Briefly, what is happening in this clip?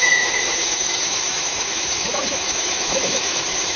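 Horizontal band sawmill blade cutting through a large log, a steady hiss of sawing.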